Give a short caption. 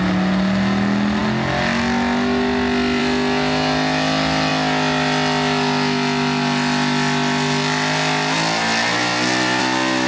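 Modified 4x4 pickup's engine at high revs under load, pulling a weight-transfer sled.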